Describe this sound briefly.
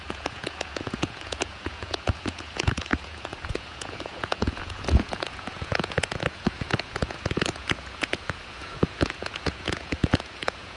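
Steady rain falling on puddled water and wet ground, with many close drops tapping irregularly over a constant hiss.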